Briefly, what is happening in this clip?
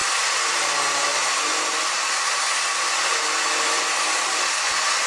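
Table saw running steadily while it cuts a series of narrow notches in a pine block fed through on a crosscut sled, making the slots of a finger (box) joint.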